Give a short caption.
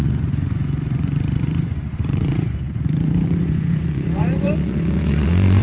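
Small youth dirt bike engine running as the bike rides past.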